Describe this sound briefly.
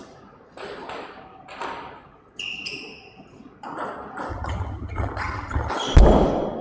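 Table tennis rally.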